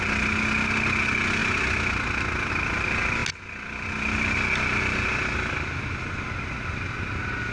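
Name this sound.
ATV engine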